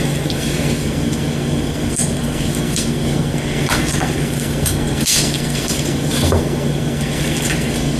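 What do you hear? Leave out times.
Scattered short clicks and small wet sounds as a trussing needle threaded with kitchen twine is worked through a whole stuffed snapper on a wooden cutting board, over a steady low hum.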